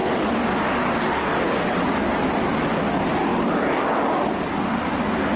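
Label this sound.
jet engine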